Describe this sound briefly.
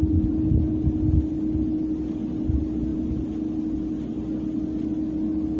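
Case IH 2388 combine harvester running as it cuts oilseed rape, a steady droning hum over a low rumble.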